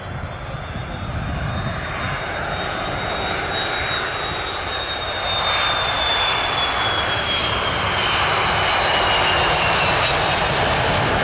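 An airliner's engines passing close, a rushing noise growing louder, with a high whine that falls slowly in pitch as it goes by and a lower falling tone near the end.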